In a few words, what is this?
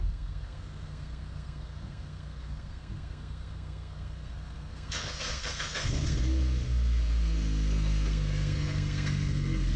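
car engine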